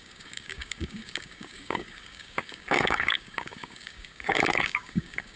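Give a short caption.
Underwater sound picked up through a GoPro's waterproof housing during a freedive: faint water noise with several short, loud bursts of gurgling and bubbling.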